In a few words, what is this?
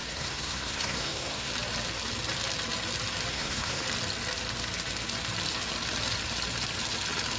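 simmering stew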